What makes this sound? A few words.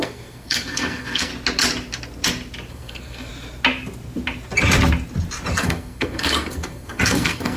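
phone handling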